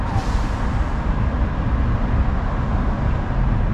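Steady road traffic moving through a busy city intersection, cars passing, with a brief hiss about half a second in.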